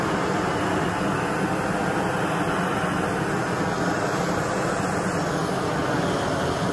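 LPG flamethrower torch burning gas at full flow: a loud, steady rushing noise with no break.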